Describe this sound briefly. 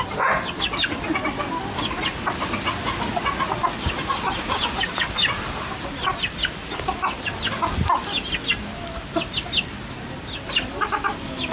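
A hen and a rooster clucking softly while pecking bird seed off bare dirt, with many short clicking pecks in quick clusters.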